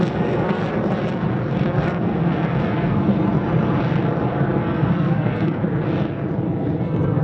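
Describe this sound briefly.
F-16C fighter jet engine going to full afterburner for a near-vertical climb.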